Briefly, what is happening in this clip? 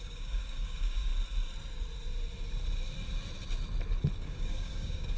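Electric mountainboard ridden fast over a rough dirt track: heavy wind and tyre rumble on the rider's camera, over a steady high whine from the chain-drive motors.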